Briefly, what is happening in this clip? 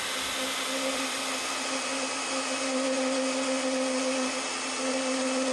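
Vevor portable band saw starting up.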